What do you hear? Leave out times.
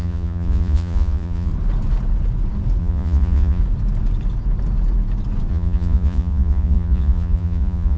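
Road noise inside the cabin of a Mitsubishi ASX II driving slowly over cobblestones and broken pavement: a steady deep rumble from the tyres and suspension, with a few light knocks from bumps.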